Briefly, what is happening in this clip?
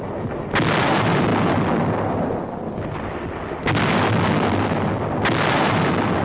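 Self-propelled 155 mm guns firing: about six heavy blasts, each a sharp report trailing off in a long rumble.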